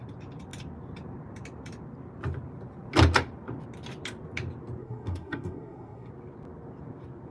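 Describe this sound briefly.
Irregular metallic clicks and knocks of a hand wrench and the stock pedal hanger as it is being unbolted from a Veteran Lynx electric unicycle.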